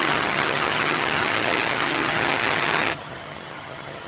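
Ocean surf washing over coastal rocks, a loud steady rush that drops off abruptly about three seconds in to a quieter wash.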